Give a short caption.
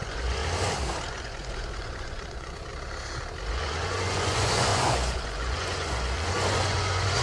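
Toyota Land Cruiser 200 stuck in snow and mud, its engine revving hard in two long surges, with shorter revs between, as the wheels spin and churn the snow. The wheelspin digs it in deeper instead of freeing it.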